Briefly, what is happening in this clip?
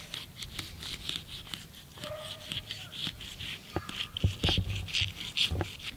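A fillet knife cuts and scrapes through the scales, skin and rib bones of a buffalo fish on a wooden board, giving scattered crunching and scraping clicks.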